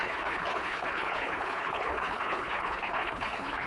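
Audience applauding: dense, steady clapping on an old reel-to-reel tape recording of a live show.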